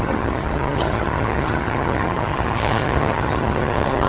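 City street ambience: a steady low rumble of traffic. A few light clicks fall in the first two seconds, and a brief hiss comes a little before three seconds in.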